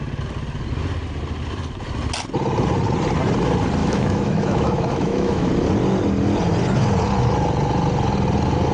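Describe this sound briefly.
Trail motorcycle engine running on the move, heard from the rider's own bike, with wind noise.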